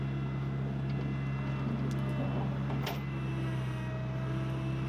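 Bobcat skid steer's engine idling steadily, with light clinking as a tow chain is hooked to its bucket and one sharp metallic clank about three seconds in.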